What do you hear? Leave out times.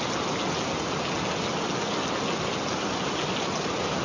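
Steady rain: an even, soft hiss with faint drop ticks scattered through it.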